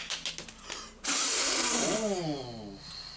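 A quick run of about ten sharp knocks, then a loud rushing burst and a long voice-like sound sliding down in pitch.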